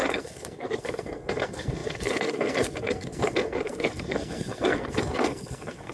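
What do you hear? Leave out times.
Deer cart pushed over rough ploughed ground: a steady rattling and clattering of its wheels and frame, mixed with footsteps.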